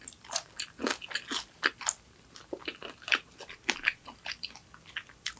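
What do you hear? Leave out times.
Fried chicken wings being bitten and chewed: irregular sharp crunches of the fried coating between quieter chewing.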